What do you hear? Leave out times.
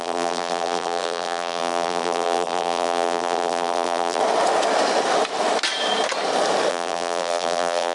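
Skateboard wheels rolling on skatepark concrete, with sharp pops and board-and-wheel impacts from tricks and landings. The rolling sound changes abruptly a few times, as separate runs follow one another.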